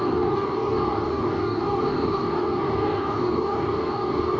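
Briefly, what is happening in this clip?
Light aircraft's piston engine and propeller running at a steady, unchanging power, heard as a loud drone inside the cockpit.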